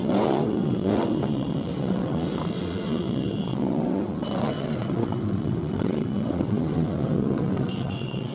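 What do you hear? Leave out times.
A mass of motorcycles riding past, their engines running and revving up and down in a continuous din.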